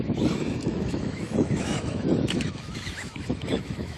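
Wind buffeting the microphone: a heavy low rumble that rises and falls in gusts.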